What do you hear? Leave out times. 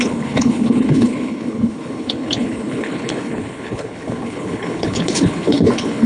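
OO gauge model steam train running on the layout track.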